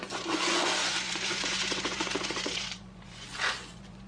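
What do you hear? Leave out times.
Dry quick-cooking oats being poured into a bowl of birdseed.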